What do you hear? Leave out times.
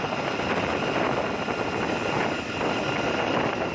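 Wind rushing over the microphone of a camera riding on a moving vehicle, mixed with the vehicle's road and engine noise.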